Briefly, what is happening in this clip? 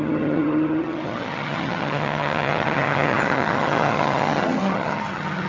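Tarmac rally cars at full throttle, engine notes rising under acceleration and dropping at each gear change or lift.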